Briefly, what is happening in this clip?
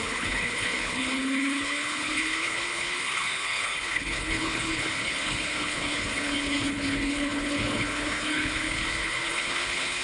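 Late model stock car's V8 engine heard from inside the cockpit, running hard around a short oval track: its pitch repeatedly climbs on the straights and sags into the turns.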